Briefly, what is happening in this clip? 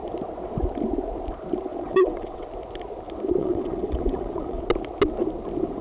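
Underwater ambience picked up by a camera on a coral reef: a muffled, wavering water rumble with scattered sharp clicks and cracks, louder ones several times.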